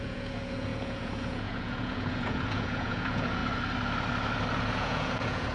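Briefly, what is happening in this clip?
Jeep engine running at low speed as the vehicle crawls along a dirt trail, growing louder as it approaches and passes close by.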